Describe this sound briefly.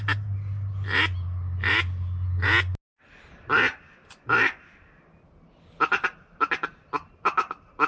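Duck quacking.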